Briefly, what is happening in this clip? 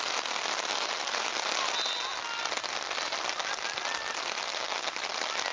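Rain falling steadily: an even hiss of drops with fine ticks throughout, and faint distant voices now and then.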